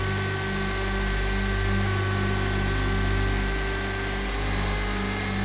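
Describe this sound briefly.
Align T-REX 500 electric RC helicopter's motor and rotor running up on the ground, heard from the onboard camera inside the scale Black Hawk fuselage: a steady whine that slowly rises in pitch over a heavy low drone.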